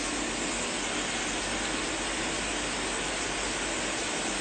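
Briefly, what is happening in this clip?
Steady noise of optical fiber cable production machinery running in a factory hall, motors and turning pay-off reels and pulleys, with a faint hum.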